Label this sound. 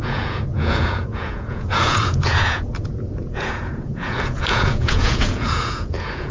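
breathing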